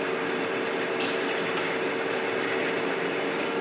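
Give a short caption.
Monarch engine lathe taking a heavy facing cut in steel, about 0.2 inch deep at roughly 7.5 thou per revolution feed: a steady machine hum with a constant tone and the hiss of the cut, the machine not straining at all.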